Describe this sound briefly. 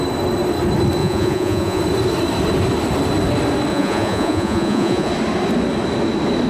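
Athens Metro Line 1 electric train pulling out and running away along the platform.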